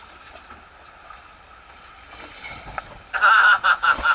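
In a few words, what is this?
fishing reel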